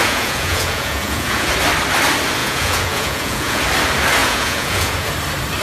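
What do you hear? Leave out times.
Premade-pouch packaging line for chestnuts running, with its bag-filling and sealing machine, weigher and bucket conveyor.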